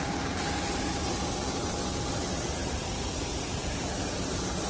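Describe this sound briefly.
Steady jet-turbine noise from aircraft on an airport apron: a low roar and hiss with a thin, constant high whine.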